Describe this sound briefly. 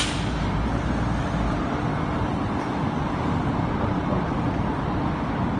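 Steady road traffic noise from a busy street.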